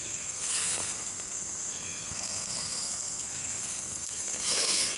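Steady high insect drone of crickets in woodland, with a few faint bird chirps and a short rushing hiss near the end.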